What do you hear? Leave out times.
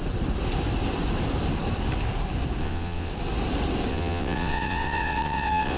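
Steady rumble of wind and rolling noise from a moving bicycle on a paved road, heard from a bike-mounted camera.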